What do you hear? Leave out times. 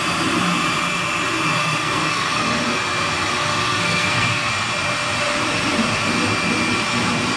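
Metallab CNC router's electric spindle running at speed, a steady high whine over the hiss of a tapered engraving bit carving a wooden relief.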